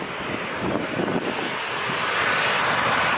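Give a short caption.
Boeing 737-800's two CFM56-7B turbofan engines heard as the jet passes low overhead on final approach with its landing gear down.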